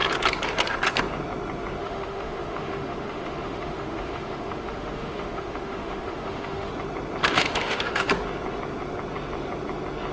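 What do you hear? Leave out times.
Slide projector running with a steady fan hum.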